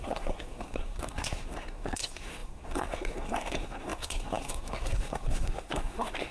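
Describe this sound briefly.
Close-miked eating sounds of a person biting and chewing boiled dumplings: wet mouth noises with many short, sharp clicks.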